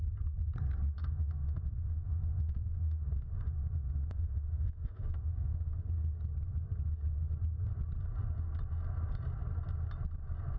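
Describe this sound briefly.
Wind buffeting and road rumble on a bike-mounted action camera's microphone while a road bicycle rides along: a steady low rumble with a noisy rush above it and a few sharp knocks from bumps.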